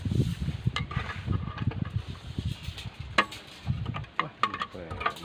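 Steel rebar being bent by hand into a stirrup on a nailed wooden jig with a hand bending bar: sharp metal clicks and clinks as the bar and rod bear on the nails, mixed with dull knocks.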